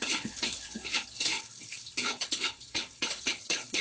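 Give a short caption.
Chopped onion sizzling in hot oil in a large metal wok.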